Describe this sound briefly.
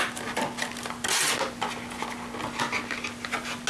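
A chatterbait's retail package being opened by hand.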